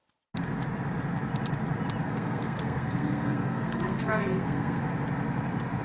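A car driving along, with a steady run of engine and road noise heard from inside the car, starting suddenly about half a second in.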